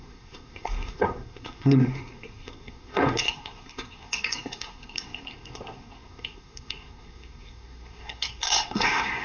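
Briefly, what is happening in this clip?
Scattered clinks and knocks of a drinking glass and a glass hot sauce bottle being handled and set down on a wooden board.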